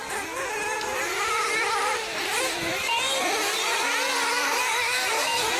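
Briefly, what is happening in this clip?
Several 1/8-scale nitro RC buggies' small two-stroke glow engines revving, their high-pitched whine rising and falling over and over as the cars accelerate and brake around the track.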